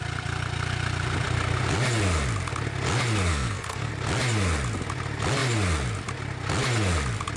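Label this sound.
motorcycle exhaust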